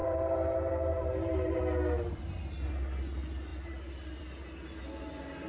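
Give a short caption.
Amtrak GE P32AC-DM diesel locomotive approaching at speed with a rising engine rumble.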